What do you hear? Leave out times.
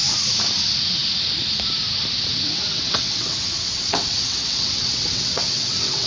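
Steady high-pitched drone of insects, with faint distant voices and a few sharp clicks.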